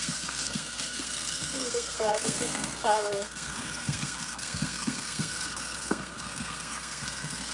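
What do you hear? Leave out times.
Kitchen tap running a steady stream of water into a stainless steel sink and onto live rock crabs.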